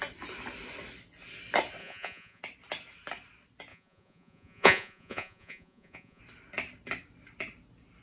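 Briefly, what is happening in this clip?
Small clicks and knocks of an Ichigo Kurosaki statue's parts being handled and pushed together.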